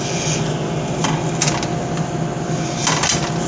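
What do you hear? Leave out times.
A handful of light, scattered taps as pieces of pre-portioned cookie dough are set down on a metal baking sheet, over a steady low hum.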